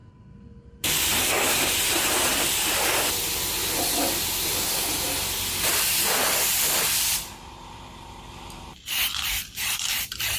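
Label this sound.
spray can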